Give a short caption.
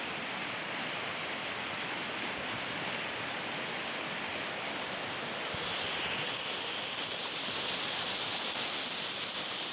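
Fast, swollen river rushing over stones, a steady roar of running water that grows louder.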